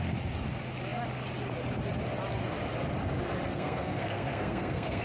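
Roadside outdoor ambience beside a highway: passing vehicle traffic, with a low steady engine hum that fades out about halfway through, wind on the microphone and indistinct voices.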